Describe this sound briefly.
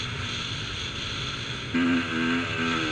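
KTM 450cc four-stroke single-cylinder motocross engine running under load through soft sand, its pitch rising and falling as the throttle is worked.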